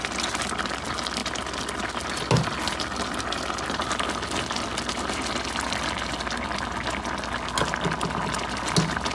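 Tomato-based Creole sauce simmering and bubbling in a frying pan, with one sharp clack about two and a half seconds in and a few lighter knocks near the end as pieces of fried fish are laid into the sauce with a utensil.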